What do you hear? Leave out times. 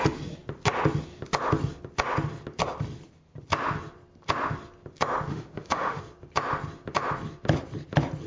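Chef's knife slicing a red chili on a wooden cutting board.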